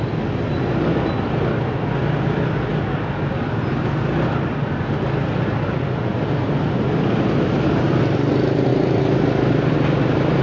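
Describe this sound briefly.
Busy city road traffic: motorbike and car engines running steadily close by, the noise swelling a little now and then.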